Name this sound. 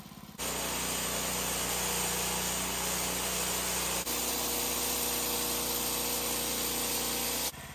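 sawmill engine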